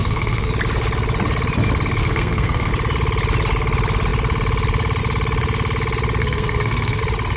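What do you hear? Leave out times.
A small motor in a miniature model engine, driving a toy belt-driven crushing machine.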